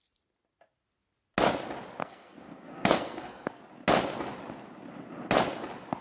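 Five rifle shots from a Famae SG 540 firing .223 rounds, starting nearly one and a half seconds in and spaced about one to one and a half seconds apart, each sharp crack trailing off in a long echo.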